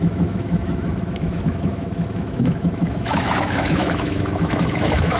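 A hooked mackerel thrashing and splashing at the surface beside a small boat on a handline, the splashing starting about halfway through with sharp slaps of water. Under it is a steady low rumble.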